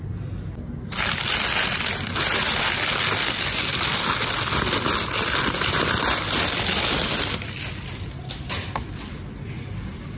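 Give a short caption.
Hands stretching and squishing a clear glitter slime, giving scattered sticky crackles and clicks.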